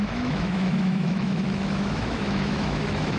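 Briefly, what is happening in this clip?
Rally car engine running hard at high revs.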